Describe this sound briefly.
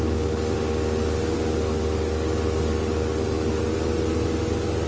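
Small boat's outboard motor running flat out at wide open throttle, a loud steady drone.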